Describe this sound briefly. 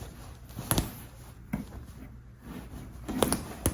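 Cloth rustling as a jacket is handled and turned over by hand, with scattered soft knocks and clicks.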